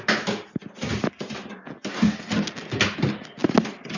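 Footsteps going down a flight of stairs: a quick, uneven run of thumps mixed with rustling from the handheld phone, and one sharp knock near the end.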